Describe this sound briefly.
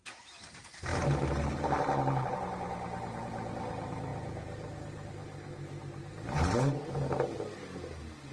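Supercharged 3.2-litre V6 of a Mercedes Vito, heard through a custom stainless-steel exhaust with quad tips.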